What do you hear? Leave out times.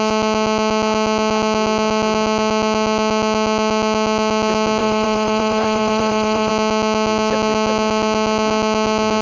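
A loud, steady electrical buzz with a row of overtones, as loud as the talk around it, covering the voices so that only faint traces of speech come through.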